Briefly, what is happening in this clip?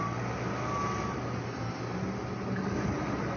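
Bulldozer's diesel engine running steadily as it trims coal in a ship's hold.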